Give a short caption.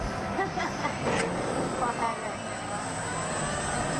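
Steady machine hum with several held tones from a Zamperla Volare flying coaster waiting in its station, with people's voices in the background.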